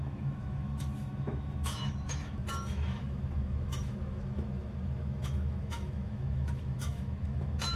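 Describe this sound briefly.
A metal spatula and utensils clink and tap on a flat steel griddle and stainless trays as toast slices are moved, giving a dozen or so irregular sharp clinks, a few with a brief ring. Under them runs a steady low hum.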